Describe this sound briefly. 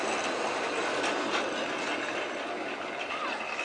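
Blackpool Progress Twin Car tram set rolling along the tramway, its wheels clicking over the rail joints, fading steadily as it moves on.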